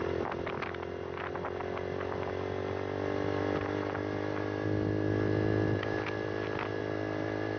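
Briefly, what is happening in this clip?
Bullit Hero 125's single-cylinder 125 cc engine running as the bike rides a loose gravel track.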